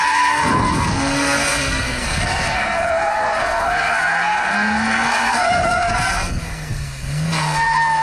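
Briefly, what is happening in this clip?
Mazda RX-8 drifting: tyres squealing in long wavering screeches, with its two-rotor Wankel rotary engine revving up and down beneath.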